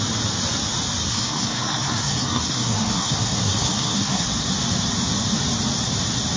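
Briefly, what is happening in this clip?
Steady outdoor background noise.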